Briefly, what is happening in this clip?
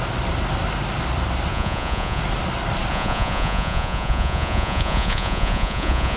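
Farm vehicle running steadily.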